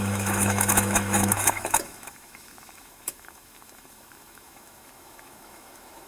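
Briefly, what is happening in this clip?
Beko washing machine drum turning a full load of wet laundry during the heating phase of a 90°C wash, heard from inside the detergent drawer: the drum motor hums while the clothes slosh and tumble.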